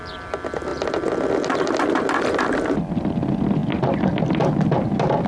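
Dozens of clear Dragon Ball marbles rolling down a perforated plywood chute, a dense clatter of clicks and knocks over a rolling rumble as they hit one another and drop over a step between sections. It builds up over the first second or so as the crowd of balls arrives.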